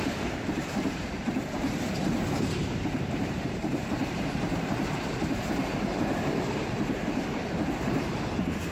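Pakistan Railways Green Line Express passenger coaches passing at speed, their steel wheels making a loud, steady running noise on the rails.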